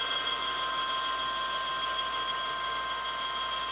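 Milling machine running a boring head that cuts out a cylinder of a Subaru EJ257 engine block, a steady machining sound with a constant high-pitched whine.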